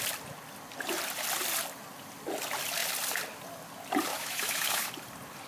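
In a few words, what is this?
water splashing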